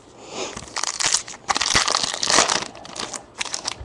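A 2013 Bowman Chrome baseball card pack's wrapper being torn open and crumpled: irregular crinkling, crackling bursts starting about half a second in, loudest in the middle.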